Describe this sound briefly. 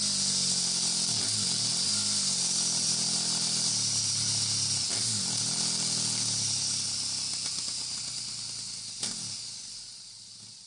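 KTM 1290 Super Duke GT's V-twin engine revving through a MIVV Suono slip-on exhaust, with a steady high hiss over it. It gives several quick throttle blips.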